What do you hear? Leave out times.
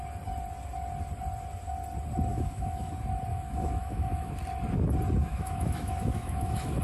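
Level crossing warning bell dinging in a rapid, even rhythm while a DE10 diesel locomotive approaches with a low, building rumble.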